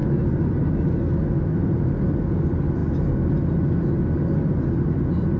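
Steady cabin noise of a Boeing 737-800 climbing, heard from a window seat over the wing: the low rumble of its CFM56 jet engines and rushing airflow, with a few faint steady hums above it.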